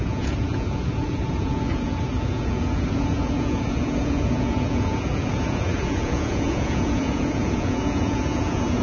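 Loud, steady machine noise of a running mesh veneer dryer, its hot-air circulation fans blowing, with faint tones that come and go.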